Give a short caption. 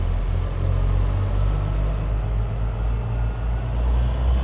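Heavy-haulage prime mover's diesel engine under load, towing a multi-axle low-loader with a locomotive aboard. A low rumble grows louder as it pulls past and stays strong.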